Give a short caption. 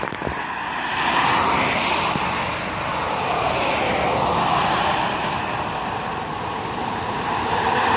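Road traffic: several cars drive past one after another, each one swelling up and fading away.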